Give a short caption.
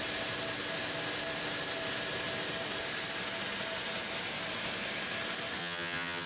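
Steady machinery noise of a reinforced-hose extrusion line running: an even hiss with a few faint steady hums underneath.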